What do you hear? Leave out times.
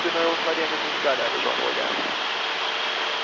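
Piper Super Cub's engine and propeller running steadily in level cruise, heard as a steady drone with a hum, mixed with rushing wind through the open cockpit windows.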